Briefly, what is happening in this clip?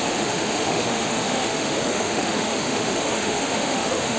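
Steady noise of running water, a small stream flowing without a break.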